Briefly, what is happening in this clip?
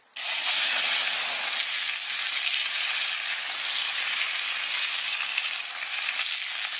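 Whole octopus sizzling on a stone slab heated over a wood fire.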